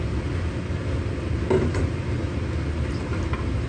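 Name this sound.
kitchenware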